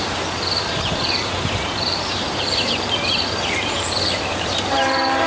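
A bell dings steadily, about twice a second, with a few bird chirps over it. About four and a half seconds in, the approaching CN freight's lead locomotive, a GE C40-8W, sounds its multi-chime air horn in a long chord, the loudest sound.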